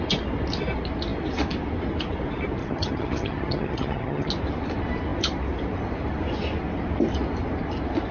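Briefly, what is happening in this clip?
Fingers scraping and tapping on a ceramic plate while gathering the last of the rice and curry, with a few brief sharp clicks against the plate over a low steady background hum.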